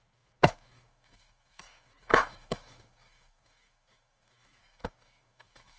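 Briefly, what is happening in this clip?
Plastic bottom case of an HP TPN-C129 laptop clicking into place as it is pressed down: about a dozen sharp clicks and snaps at irregular intervals.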